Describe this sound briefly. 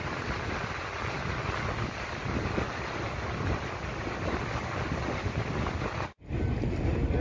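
Small waves washing up a flat sandy beach, with wind buffeting the microphone.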